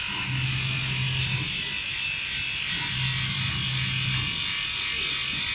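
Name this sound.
laser marking machine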